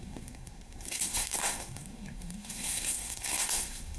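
Plastic shrink-wrap on a CD digipack being slit with a knife and torn off, crinkling, with a few sharp crackles, the loudest about one and a half seconds in and near the end.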